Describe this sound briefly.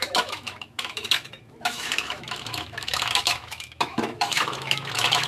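Green mussel shells clattering and clicking against a metal pan and each other as they are stirred during cooking, a dense run of rattles.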